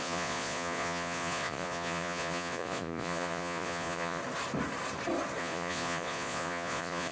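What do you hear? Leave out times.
Kitchen clatter: scattered knocks and clinks of things being handled and set down on the counter.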